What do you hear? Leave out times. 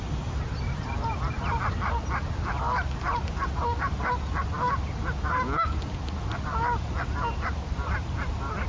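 Canada geese honking, many short calls in quick succession.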